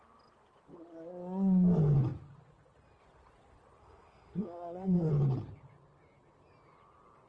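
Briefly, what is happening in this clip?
African lion roaring.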